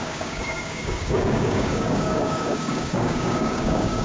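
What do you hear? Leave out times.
Thunderstorm.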